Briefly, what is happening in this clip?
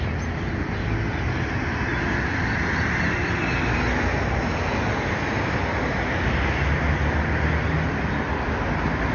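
City road traffic: a steady wash of passing cars, their low engine rumble swelling and fading as vehicles go by.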